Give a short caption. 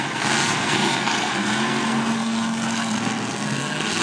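Several demolition derby car engines running and revving up and down over one another, with a few short bangs from cars hitting.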